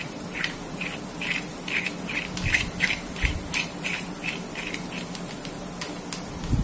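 A 6mm CS-mount lens being screwed into the threaded mount of a Raspberry Pi High Quality camera by hand, its threads giving faint, short squeaky scrapes about three times a second with each twist. There is a soft thump about three seconds in.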